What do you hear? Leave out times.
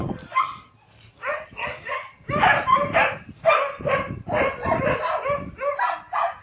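A dog barking and yipping in rapid, excited runs.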